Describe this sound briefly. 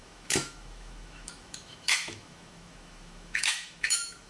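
Zippo windproof lighters, an original and a fake, having their hinged metal lids flicked open and snapped shut over and over.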